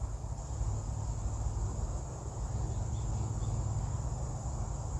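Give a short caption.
Steady, unbroken high-pitched chirring of insects, over a low rumble.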